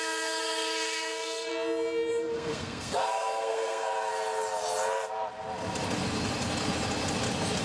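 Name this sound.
train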